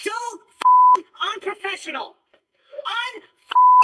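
Speech broken by two censor bleeps, flat steady beeps that cut in and out abruptly: one about a second in lasting about a third of a second, and a shorter one near the end, both louder than the voice.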